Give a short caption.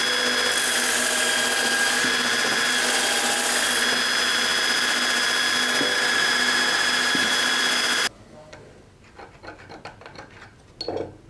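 Belt grinder running steadily while steel is ground against the abrasive belt, throwing sparks.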